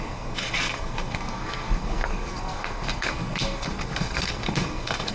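Origami paper crinkling and rustling as fingers fold and crease it, a scatter of short crackles and ticks at irregular intervals.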